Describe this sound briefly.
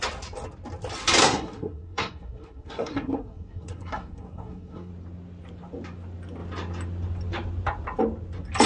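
Steel tie-down chain clanking and rattling as it is handled and hooked into a load binder, in a run of sharp metal clinks.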